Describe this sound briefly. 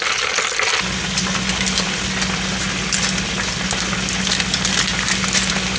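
Chicken drumsticks deep-frying in a pot of oil: a steady sizzle with scattered crackles.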